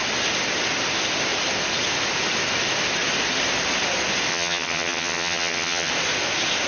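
Heavy rain pouring down onto wet pavement, a steady, even hiss.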